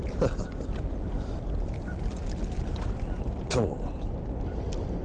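Steady rush of wind on the microphone and moving water below a dam, with two short sharp knocks, one about half a second in and one just before four seconds.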